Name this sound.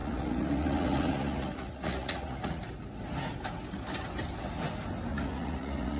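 garbage truck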